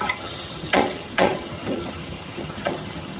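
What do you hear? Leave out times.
Scattered, irregular sharp clicks and taps of a split-nut coupling and glassware being handled and screwed together, joining the boiler level control to the boiler of a laboratory water still.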